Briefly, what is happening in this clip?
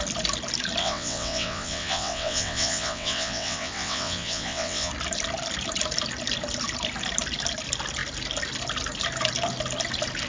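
Aquarium water running and trickling steadily, with a constant fine crackle of splashing.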